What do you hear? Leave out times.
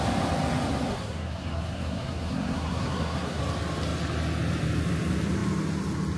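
Harvest machinery running. First a diesel engine runs steadily with a low hum.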